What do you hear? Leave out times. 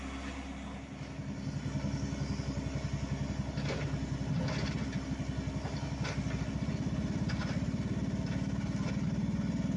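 Hyundai R80-7 mini excavator's diesel engine running steadily while it digs.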